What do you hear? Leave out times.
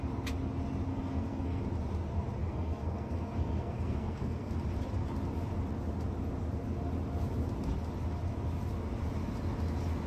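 Steady engine drone and road noise heard from inside a vehicle's cabin cruising at highway speed.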